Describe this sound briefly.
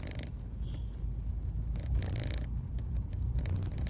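Engine and road rumble of a moving vehicle heard from inside its cabin while driving: a steady low rumble, with short patches of hiss now and then.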